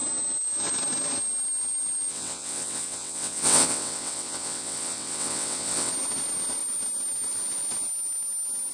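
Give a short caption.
Small turbojet engine running with a steady roar and a high turbine whine. The whine creeps up slowly.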